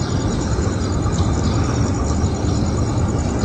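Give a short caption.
Outdoor ambience.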